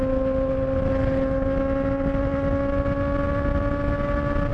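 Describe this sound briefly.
Honda Hornet 600 inline-four motorcycle with a straight-piped four-into-one exhaust, running hard at steady high revs. Its note creeps slowly higher.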